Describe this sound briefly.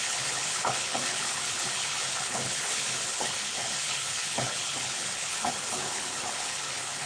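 Vegetables sizzling in hot oil in a nonstick wok while a wooden spatula stirs and knocks against the pan.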